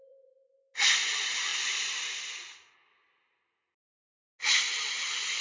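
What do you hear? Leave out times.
Two loud bursts of hissing, each starting suddenly.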